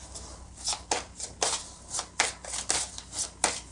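Tarot cards being handled and shuffled: a quick, irregular run of soft card snaps and rustles, about three or four a second.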